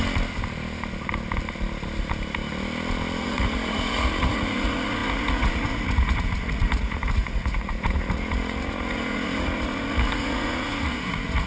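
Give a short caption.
A 2001 Yamaha YZ426F dirt bike's four-stroke single-cylinder engine revving up and down as it is ridden.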